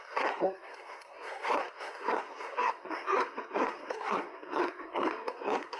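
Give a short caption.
Close-miked chewing of a mouthful of crushed, refrozen mixed-berry ice: a fast, even run of crisp crunches.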